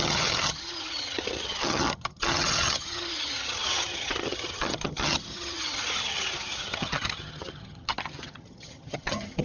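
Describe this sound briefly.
Cordless impact wrench undoing the wheel bolts.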